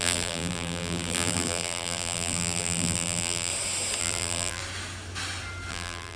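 Steam hissing steadily from the JNR Class C11 steam tank locomotive C11 207, with a steady low hum beneath. The hiss drops out briefly about half a second in and stops about four and a half seconds in, leaving the low hum.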